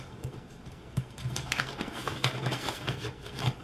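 Paper dollar bills and a clear plastic cash envelope being handled: soft crinkling and rustling with a run of light taps and clicks.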